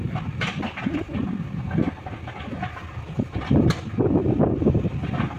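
JCB 3DX backhoe loader's diesel engine running and working the backhoe arm, its sound swelling and easing unevenly as the hydraulics take load. A sharp knock sounds about three and a half seconds in.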